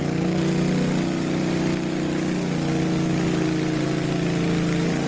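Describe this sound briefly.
Modified riding lawn mower engine running hard and steady under load as it pulls a weight-transfer sled, its note holding even without revving up or down.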